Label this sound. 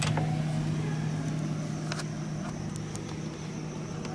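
hum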